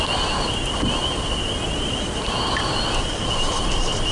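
Wind rumbling on the microphone, with a steady high-pitched trilling chorus of animal calls running underneath.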